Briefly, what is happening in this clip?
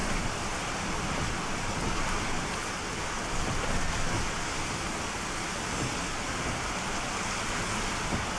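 Strong storm wind of about 100 km/h buffeting the microphone, a loud low rumble that rises and falls with the gusts, over rough, wind-whipped storm-surge water.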